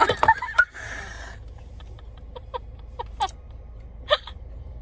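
A woman's laughter: a loud high squeal about a quarter second in, a breathy wheeze, then short squeaky gasps of stifled laughter, over a low steady hum.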